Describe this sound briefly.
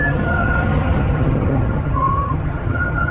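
A person whistling a wavering tune in short phrases, some notes gliding up, over a steady low background rumble.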